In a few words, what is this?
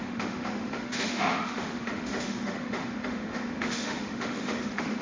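machine hum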